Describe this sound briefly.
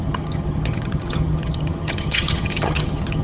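Thin plastic wrapping being peeled and crinkled off an ink cartridge by hand: faint rustling and small crackles.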